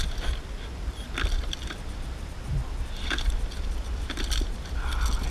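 Handling noise from a landing net and fishing lure around a caught tiger muskie: about half a dozen sharp clicks and rattles at irregular intervals. A steady low wind rumble on the microphone runs underneath.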